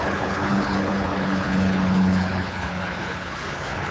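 A vehicle engine running with a steady low hum over outdoor background noise. It grows louder about two seconds in, then eases off a little.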